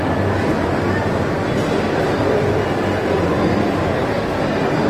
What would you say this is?
Sound effects > Human sounds and actions
Westfield Plaza Bonita Ambience 1
Recorded with Samsung S23 FE at the Westfield Plaza Bonita in April 19th 2025.